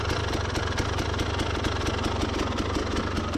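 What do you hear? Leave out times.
KTM EXC 250 enduro dirt bike engine running while being ridden, the throttle blipped and held in uneven bursts.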